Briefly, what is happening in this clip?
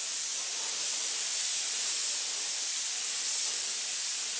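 Compressed-air gravity-feed paint spray gun hissing steadily as it lays down silver paint.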